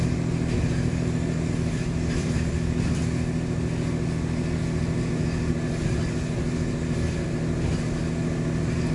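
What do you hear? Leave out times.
Cummins ISL diesel and ZF six-speed automatic of a 2010 Nova Bus LFS heard from inside the bus, running under way.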